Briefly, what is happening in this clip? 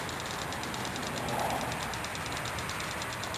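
Steady outdoor background noise, the hum of distant road traffic, swelling slightly a few times.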